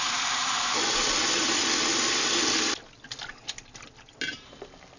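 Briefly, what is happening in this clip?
Kitchen tap running into a stainless-steel sink in two stretches.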